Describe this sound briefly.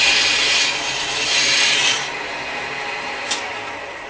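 Homemade wood lathe spinning a wooden workpiece while a hand-held turning chisel cuts into it.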